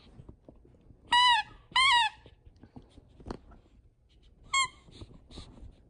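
Squeaker inside a plush bat toy squeezed by a dog's bite: two loud squeaks about half a second apart, then a shorter one near the end, with soft chewing and rustling on bedding between them.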